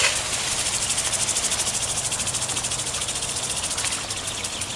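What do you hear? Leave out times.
Insects trilling in a fast, even, high-pitched pulse over a steady low hum.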